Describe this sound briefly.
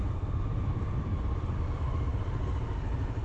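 Vehicle on the move.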